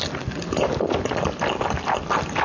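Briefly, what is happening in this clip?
A person chewing a mouthful of spicy beef-brisket yakisoba with wide, chewy glass noodles, close-miked, with a run of small clicks and smacks from the mouth throughout.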